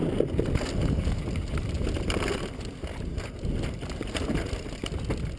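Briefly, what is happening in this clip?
Downhill mountain bike at speed on a dirt and gravel trail: a steady low rush of wind over the microphone mixed with the tyres rolling over the ground, with a few sharp knocks as the bike hits bumps.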